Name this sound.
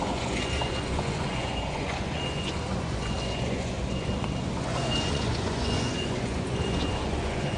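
truck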